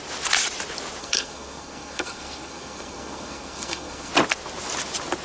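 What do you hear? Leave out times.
Irregular small knocks and clicks of desk items being handled and put into a cardboard box.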